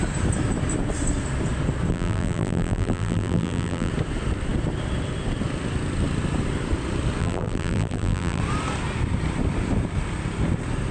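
Wind buffeting the microphone of a moving motorcycle, a steady low rumble, mixed with the running engines of the motor scooters riding close ahead.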